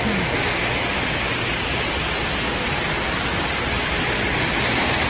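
Falling water rushing in a steady, even hiss.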